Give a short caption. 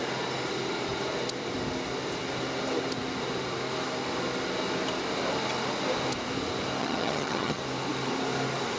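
Steady whirring drone of ventilation fans and running machinery, with a low hum underneath and a few soft knocks.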